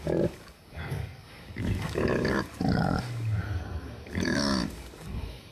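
Sleeping pigs grunting and snoring in their sleep: a string of separate low grunts, the loudest about three seconds in.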